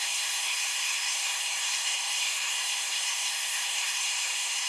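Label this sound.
hair dryer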